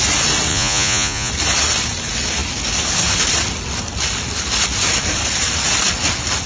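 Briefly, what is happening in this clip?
Thin plastic bag crinkling and rustling as a young monkey tumbles in it and drags it over the ground, a dense run of crackles.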